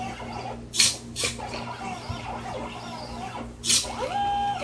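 Stepper motors of a 4xiDraw pen plotter whining in short gliding tones as the pen traces small curves. Sharp clicks come about a second in, again just after, and near four seconds. Near the end a steadier whine rises, holds and falls as the carriage makes a straight move.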